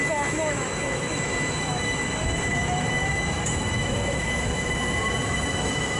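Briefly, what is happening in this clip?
Southeastern electric multiple unit pulling out of the station: a motor whine rising slowly in pitch as it gathers speed.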